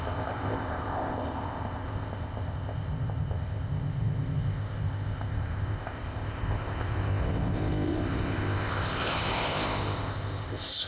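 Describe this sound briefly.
Street traffic noise, with engines running.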